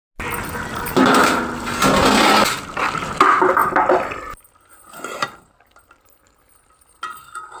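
Metal cooking pot and ladle: the lid is handled and a metal ladle stirs through curry, scraping and clinking against the pot, loudest in the first half. Only a few faint scrapes follow.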